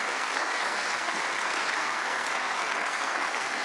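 Studio audience applauding, a steady dense clapping with no break.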